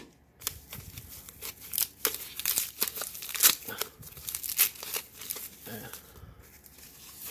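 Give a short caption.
Small scissors snipping a few times through a foam packing pouch.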